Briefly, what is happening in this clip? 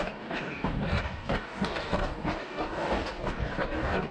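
Running footsteps on a concrete floor, picked up by a head-mounted camera: a steady, quick rhythm of footfalls.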